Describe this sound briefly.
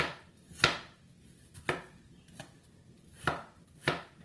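Chef's knife slicing fresh ginger on a wooden cutting board, each cut ending in a knock of the blade on the wood.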